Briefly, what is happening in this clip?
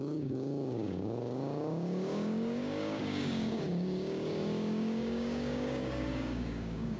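A 1988 Audi 90 Quattro Group A rally car's naturally aspirated 2.3-litre straight-five engine, revved hard along a stage. Its pitch climbs under acceleration and falls away at each gear change or lift, over and over.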